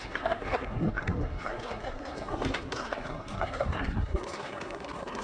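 Wind buffeting the microphone as a low rumble that drops away about four seconds in, over scattered short clicks and small splashes.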